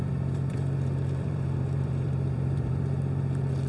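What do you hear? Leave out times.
Steady, loud low drone of a fishing boat's engine running, with a few faint clicks.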